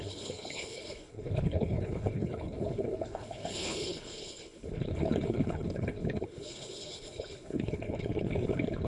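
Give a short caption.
Scuba diver breathing through a regulator underwater: a short hiss on each inhale.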